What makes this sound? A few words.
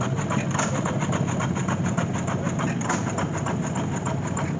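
gas engine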